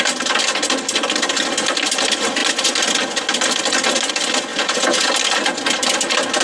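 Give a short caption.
Hail and heavy rain hitting a car's roof and windshield, heard from inside the car: a dense, rapid, steady clatter of small impacts.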